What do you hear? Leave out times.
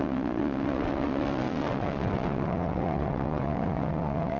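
Dirt bike engine revving hard, its pitch climbing and dropping again and again through acceleration and shifts.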